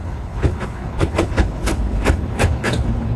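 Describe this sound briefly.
Scattered light taps, knocks and scrapes from hands handling and pressing on a cardboard box.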